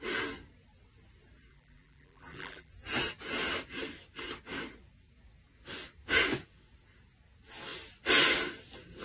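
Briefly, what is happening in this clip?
A dog sniffing and snuffling at close range against a person's face. Its short, noisy sniffs come in quick clusters of two to four, separated by brief pauses.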